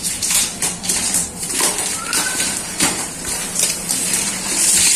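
Plastic packaging film being handled: light crinkling and small clicks, with a louder crinkle near the end.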